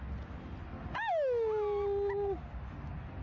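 A long drawn-out vocal call about a second in: it starts high, slides down, then holds one steady pitch for about a second before breaking off. Underneath runs a steady low rumble.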